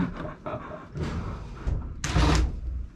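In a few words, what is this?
cordless drill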